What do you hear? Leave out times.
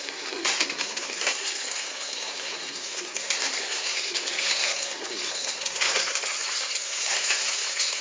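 Vacuum cleaner running over a rug and sucking up crunchy dirt: a motor hum that wavers in pitch under dense crackling and rattling of grit going up the nozzle.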